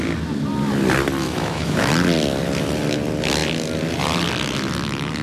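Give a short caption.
Several motocross dirt-bike engines running on the track, revving up and falling off as the riders work the throttle.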